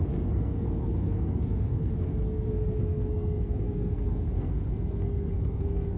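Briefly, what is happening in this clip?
Airbus A320-family airliner's twin jet engines at taxi power, heard from inside the cabin.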